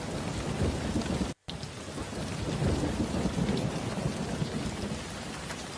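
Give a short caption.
Rain-and-thunder ambience track.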